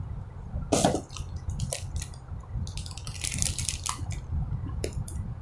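Boxed, plastic-wrapped garments being handled and set down on a plastic table cover: rustling and crinkling of the wrapping, with a knock about a second in and a burst of crinkling around three seconds in, over a low rumble.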